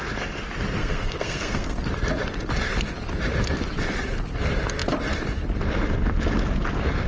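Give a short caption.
Mountain bike riding fast over a rough dirt trail: a steady rumble of tyres on dirt and rock, with frequent clicks and rattles from the bike.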